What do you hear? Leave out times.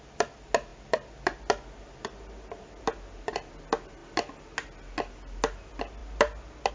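Metal spoon scraping and clicking against the inside of an emptied plastic yogurt pot.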